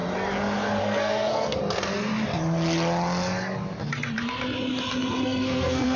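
Cars driving off hard one after another. A Fiat 500 Abarth's engine revs up as it passes, and its pitch drops at a gear change about two seconds in. Then a Ford Sierra's engine comes up loud from about four seconds in.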